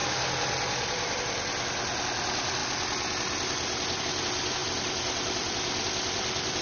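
An old carburettored Toyota Corolla's four-cylinder engine idling steadily, heard close up in the open engine bay.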